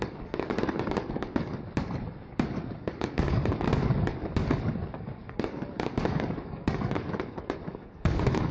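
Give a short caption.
Aerial fireworks display: a dense, continuous run of shell bursts and crackling stars.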